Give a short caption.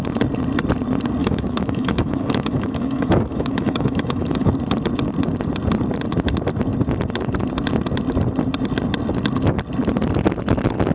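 Wind buffeting the microphone of a camera mounted on a road bike riding at about 34 km/h, mixed with the steady rumble of the tyres on the road and many small rattles and clicks from the bike.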